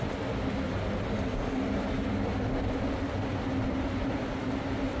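City street ambience: a steady rumble of distant traffic under a faint steady hum.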